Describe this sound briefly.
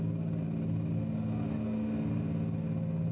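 A loud, steady drone from a live band's amplified rig: a low held tone with overtones that barely changes, swelling slightly, much like an idling engine.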